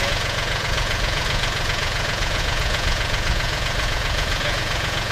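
Kubota L1-205 Sunshine tractor's diesel engine running steadily, its sound strongest low down.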